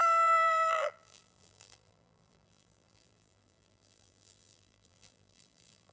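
A rooster crowing: the end of one long crow, which cuts off about a second in, followed by faint rustling.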